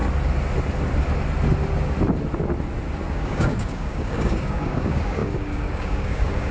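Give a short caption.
Hino Dutro light truck's diesel engine and road noise heard inside the cab while cruising at highway speed: a steady low drone, with the engine note shifting now and then and occasional short knocks and rattles.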